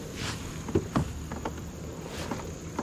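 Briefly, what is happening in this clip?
Evening insect chorus, a steady high even chirring, over a low rumble of water and wind. Scattered light clicks and knocks, the handling of the kayak and fishing gear, run through it.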